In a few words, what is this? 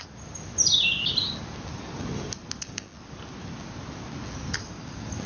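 radio, birds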